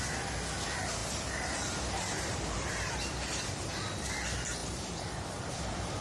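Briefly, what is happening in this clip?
Birds calling outdoors.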